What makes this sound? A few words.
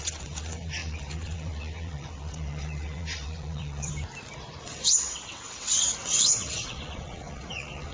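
birds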